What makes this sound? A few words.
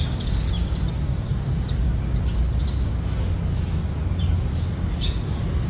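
bird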